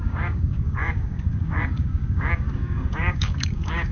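A duck quacking over and over, a short call about every three-quarters of a second, with a few sharp splashes in the water near the end as a fish is pulled in on a bamboo rod.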